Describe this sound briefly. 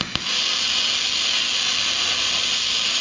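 Electric arc welding steel rake tines onto a steel bar.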